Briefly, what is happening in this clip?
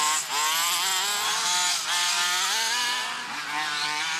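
Small two-stroke engines of radio-controlled off-road buggies racing, several at once, their high-pitched note rising and falling continually as they rev up and back off through the track's corners.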